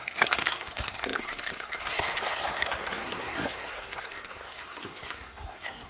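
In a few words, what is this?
river water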